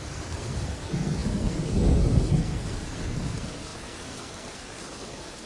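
Ambient storm sound: a steady hiss of rain with a low rumble of thunder that swells about a second in and dies away by about four seconds.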